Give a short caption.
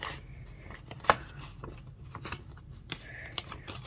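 Paper banknotes rustling and a clear plastic cash-envelope sleeve crinkling as bills are handled and slid into it: a string of short, crisp rustles and taps.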